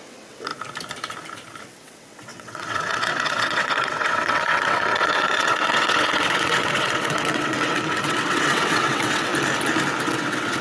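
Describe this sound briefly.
Tri-ang model goods train running on its track, the wagons' wheels rattling and clicking over the rails.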